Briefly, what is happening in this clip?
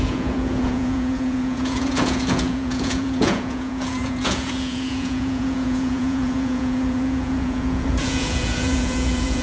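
Circular head saw of a 1985 Hurdle sawmill sawing beech, over the mill's steady hum.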